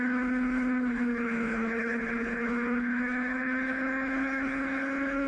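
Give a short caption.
Honda sportbike engine running hard at speed, recorded onboard with wind rush over the fairing. The engine pitch holds high, swelling and easing gently as the throttle changes.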